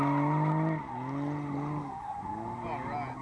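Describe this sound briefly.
A car engine revving up and down over and over as the car is thrown through a cone course, with tyres squealing and skidding.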